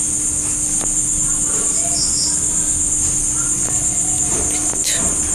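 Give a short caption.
Steady high-pitched chirring of insects, like crickets, with a faint low steady hum beneath it.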